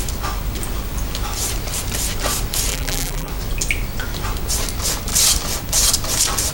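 Pastry brush stroking water onto risen bread dough on baking parchment: a run of soft, short swishes, coming thicker about four and a half seconds in.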